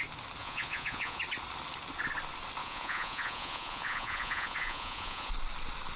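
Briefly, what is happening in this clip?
Jungle ambience: a steady, high, pulsing chorus of insects, with scattered taps and knocks.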